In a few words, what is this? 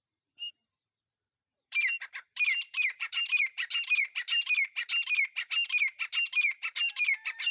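francolin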